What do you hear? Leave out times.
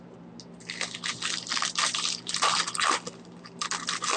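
Plastic wrappers of trading card packs being torn open and crinkled in two long crackly spells, with cards handled and squared into a stack in between. A faint steady hum runs underneath.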